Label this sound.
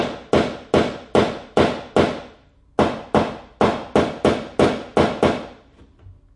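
hammer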